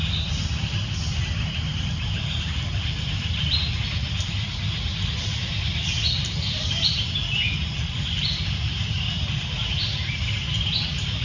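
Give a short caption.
Birds chirping in many short, high calls throughout, over a steady low rumble.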